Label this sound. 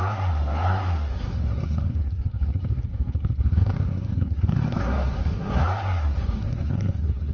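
car engine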